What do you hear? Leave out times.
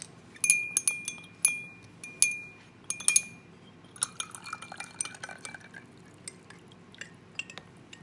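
Glass stirring rod clinking rapidly against the inside of a glass beaker while stirring.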